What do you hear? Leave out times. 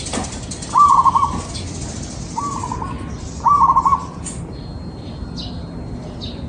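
Zebra dove calling.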